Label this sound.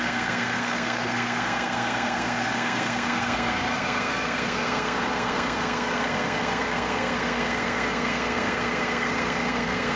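refrigerant recovery machine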